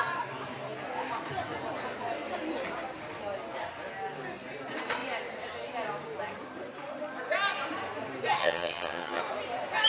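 Indistinct chatter of many voices in a large indoor hall, with a couple of raised voices calling out near the end.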